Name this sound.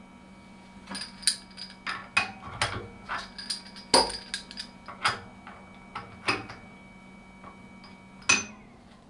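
metal tools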